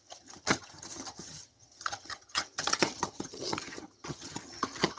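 Snap-off utility knife slicing through packing tape on a cardboard box, with irregular scraping, tearing and rustling of tape and cardboard; a sharp scrape comes about three-quarters of a second in and a quick cluster near the end.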